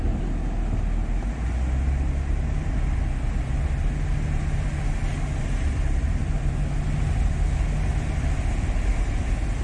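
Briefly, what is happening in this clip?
Car engine running and tyres rushing through floodwater, heard from inside the cabin. The engine's low hum steps up and down in pitch a few times over a steady wash of water noise.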